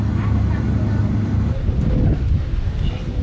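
Steady low drone of a sailboat's motor, heard inside the cabin. About one and a half seconds in, it cuts to wind buffeting the microphone outdoors.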